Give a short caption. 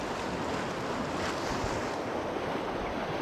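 Gulf surf breaking and washing in the shallows around the microphone, a steady rushing wash, with wind buffeting the microphone.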